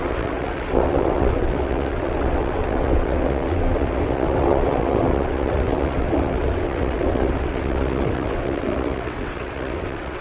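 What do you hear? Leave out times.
Steady heavy rain with rumbles of thunder, swelling several times.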